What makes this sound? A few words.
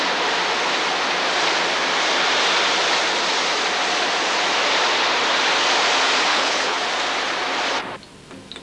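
grinding mill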